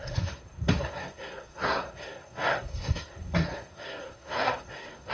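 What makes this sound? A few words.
breathing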